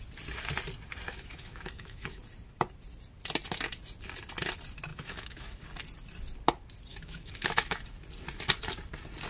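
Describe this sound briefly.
Blocks of gym chalk being squeezed and crumbled by hand into a heap of chalk powder: dry crunching and crackling with sharp little snaps as pieces break.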